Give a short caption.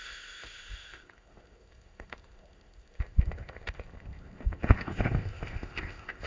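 A scuba diver's regulator breathing underwater: several short hissing inhalations alternate with long, bubbling, crackling exhalations, heard through the camera's waterproof housing.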